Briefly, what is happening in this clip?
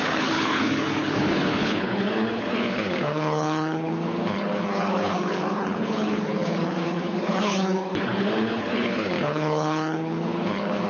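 Racing touring car engines at full throttle, the note climbing through each gear and dropping at every upshift.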